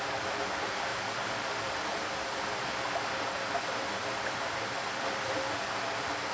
gurgling gush of water in a big, iron pipe. mics touching the surface of the pipe.
Potsdam, Germany, 1 June 2014